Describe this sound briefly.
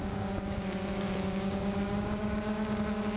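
DJI Phantom 1 quadcopter's electric motors and propellers humming steadily as it flies.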